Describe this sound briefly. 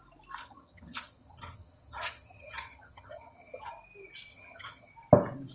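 Steady high-pitched insect trill.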